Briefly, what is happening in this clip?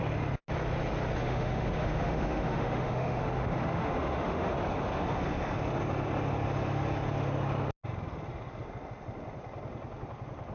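Motorcycle engine running on the road, its revs climbing in steps as it accelerates through the gears.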